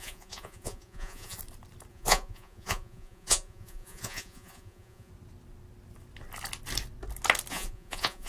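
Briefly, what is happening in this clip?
Clear slime loaded with crushed eyeshadow being poked, stretched and squished by hand, making sharp clicking pops as air pockets burst.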